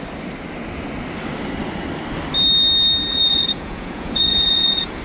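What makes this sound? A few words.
pinpointer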